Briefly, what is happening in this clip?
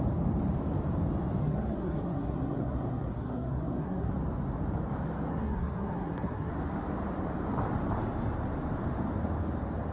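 Street traffic: cars running past.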